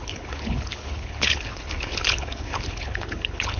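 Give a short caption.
Water trickling and pouring steadily from two plastic pipes into a shallow muddy pool.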